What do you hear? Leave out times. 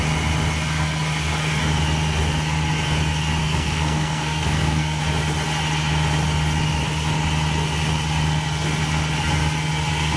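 1968 Evinrude 18 hp two-cylinder two-stroke outboard running steadily under way at a constant speed, its freshly rebuilt gearcase driving the boat. The pitch holds steady throughout.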